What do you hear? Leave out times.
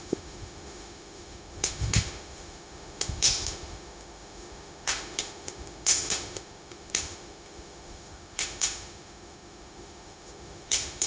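Sharp hand claps and palm slaps, struck in an irregular series, often two or three in quick succession, as a man pats and strikes his hands against his head and body.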